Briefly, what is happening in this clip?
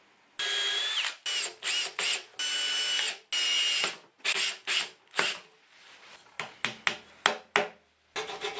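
Cordless drill driving screws into wood: a motor whine in several short bursts.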